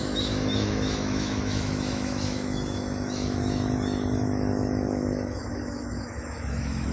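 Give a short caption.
Trucks and cars passing on a road, engines pulling at full throttle.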